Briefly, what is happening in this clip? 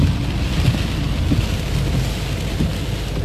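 Heavy cloudburst rain hitting the roof and windscreen of a moving car, heard from inside the cabin over a steady low rumble of road and engine noise.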